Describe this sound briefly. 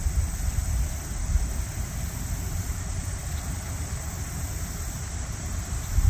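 Wind buffeting the microphone in low, uneven gusts, over a steady, high-pitched insect chorus.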